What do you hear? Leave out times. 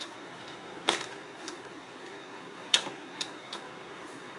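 Sharp clicks and taps of a small circuit board, wires and parts being handled on a worktable, scattered irregularly.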